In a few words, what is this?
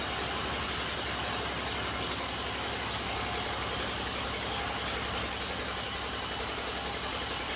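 band saw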